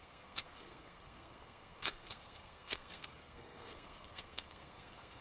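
Knife blade scraping and cutting along the stem of a freshly picked bolete mushroom, in about ten short, sharp strokes spaced irregularly.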